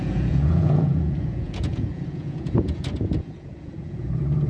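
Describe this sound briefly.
A wheel loader's diesel engine running as it clears snow.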